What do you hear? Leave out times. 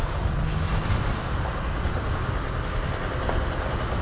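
A 4x4 on the move: a steady low rumble of vehicle and road noise mixed with wind buffeting the microphone.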